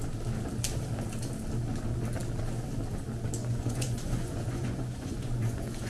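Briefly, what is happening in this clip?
Fire burning, with scattered sharp crackles and pops over a steady low rumble.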